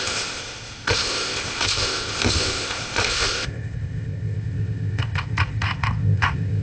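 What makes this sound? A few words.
airsoft rifle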